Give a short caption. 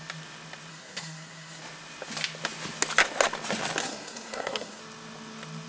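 A low steady hum under room tone.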